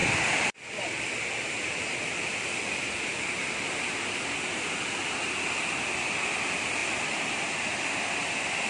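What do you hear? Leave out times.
Fast, muddy river water rushing through rapids in a rocky channel: a steady rushing noise.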